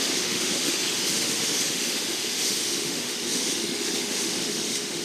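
Motorboat engine running steadily under way, a constant drone with wind and water rushing over it.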